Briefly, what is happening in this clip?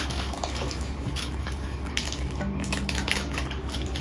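Pokémon trading cards being handled and flipped through.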